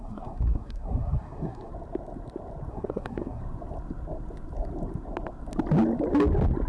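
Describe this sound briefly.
Muffled water noise picked up by a camera just below the surface.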